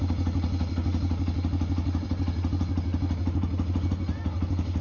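Yamaha Exciter's single-cylinder four-stroke engine running steadily at idle through an aftermarket slip-on muffler, on a freshly fitted spark plug.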